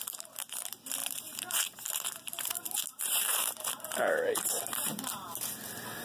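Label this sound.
card pack wrapper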